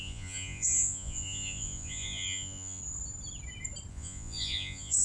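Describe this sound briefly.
Wild birds chirping and singing.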